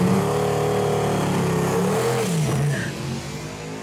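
Twin-turbo LS V8 of a box Chevy revving hard. Its pitch dips and climbs again about two and a half seconds in, and it grows a little quieter near the end as the car pulls away.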